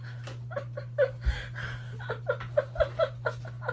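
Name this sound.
laughter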